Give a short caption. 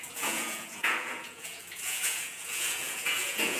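Metal ladle scraping and knocking against a wok and a steel bowl as fried chicken slices are lifted out of hot oil, with the oil sizzling underneath.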